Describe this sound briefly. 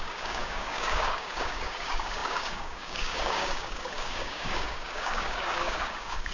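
Waves washing on a sandy beach, with wind on the microphone and a steady rhythm of footsteps in the sand at walking pace.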